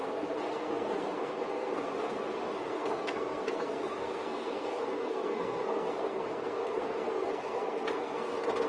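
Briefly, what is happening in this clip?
A 'Tin Hare' rail motor running steadily along the track, heard from on board: an even rumble of engine and wheels with a few short, sharp clicks scattered through it.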